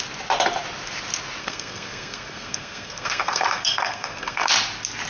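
Light metallic clicks and clinks of a compression tester's hose fitting and gauge being handled over the spark plug wells, a few scattered at first, then a quick cluster from about three to five seconds in.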